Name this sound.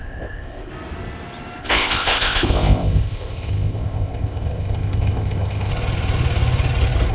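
car engine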